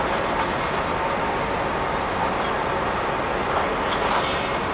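Motorized compact shelving unit rolling along its floor rails to open an aisle, a steady mechanical hum and rumble, with a short knock nearly four and a half seconds in.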